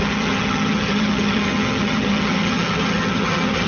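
Valtra A950 tractor's diesel engine running steadily under load, driving a PTO forage harvester that is chopping giant sorghum. A constant, even drone with a strong steady hum.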